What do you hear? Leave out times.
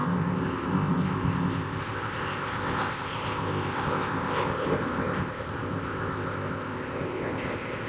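Motor engines running over a steady outdoor rumble, several engine notes rising, falling and taking over from one another.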